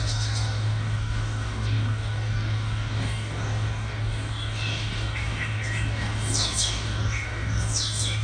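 Bird calls: a few small high chirps, then two loud calls near the end, each sweeping quickly downward in pitch. A steady low hum runs underneath.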